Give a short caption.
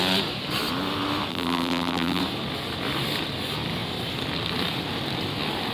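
A pack of motocross dirt bikes accelerating away from a mass start, many engines revving at once.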